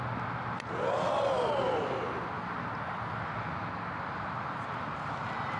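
A very thin-bladed putter striking a golf ball for a chip shot: one sharp click a little under a second in. Just after it a voice briefly rises and falls, over steady distant traffic noise.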